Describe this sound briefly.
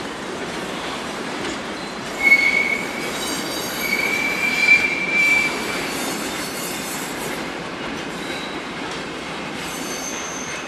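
Freight train of car-carrier wagons rolling past, its wheels squealing on and off in high, thin tones over the steady rolling noise.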